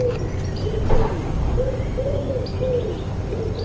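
A pigeon cooing faintly in a run of short, soft, rounded notes, with small birds chirping higher up. There is one sharp tap about a second in.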